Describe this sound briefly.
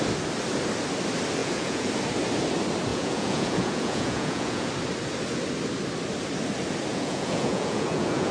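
Ocean surf.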